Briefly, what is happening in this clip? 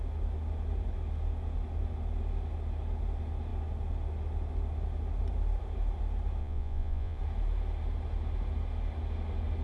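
Steady low rumble of a car cruising on a motorway, heard from inside the cabin: engine and tyre noise on the road surface.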